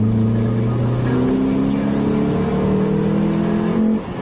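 Honda Civic FA1's 1.8-litre four-cylinder engine accelerating, heard from inside the cabin, its pitch climbing steadily. About four seconds in the level dips and the pitch drops as it shifts up a gear.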